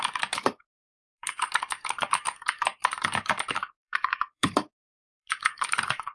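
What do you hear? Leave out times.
Typing on a computer keyboard.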